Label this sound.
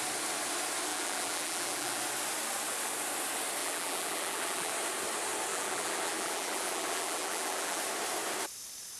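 spray can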